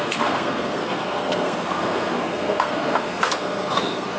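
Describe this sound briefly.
Steady mechanical noise of a concrete mixer ship's plant while its placing boom pours concrete.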